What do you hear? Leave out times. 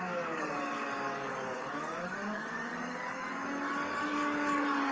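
Vehicle engine running under load as it works a crane boom lifting the Lance launch fixture.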